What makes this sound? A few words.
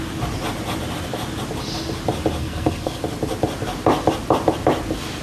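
drawing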